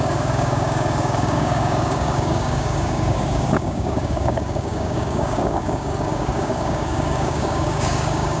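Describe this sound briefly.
A motor vehicle running at a steady pace: a constant low engine hum mixed with road noise.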